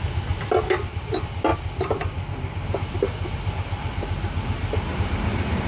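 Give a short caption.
Suzuki Carry's four-cylinder engine running with its new timing belt fitted.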